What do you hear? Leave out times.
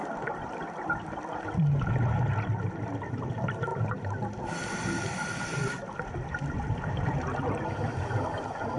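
Scuba diver breathing through a regulator underwater, heard close up: a hissing inhale.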